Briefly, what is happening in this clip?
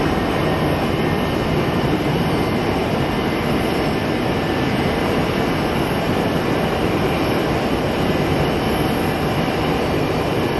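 Boeing C-17 Globemaster III on final approach, its four Pratt & Whitney F117 turbofan engines giving a steady, unbroken jet noise.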